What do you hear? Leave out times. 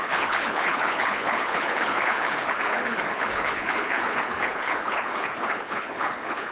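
Audience applauding.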